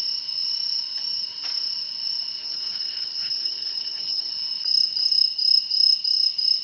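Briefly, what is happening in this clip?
Crickets chirping in a steady high trill.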